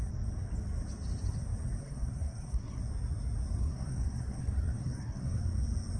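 Insects shrilling in a steady high chorus that breaks off briefly every two to three seconds, over a steady low rumble.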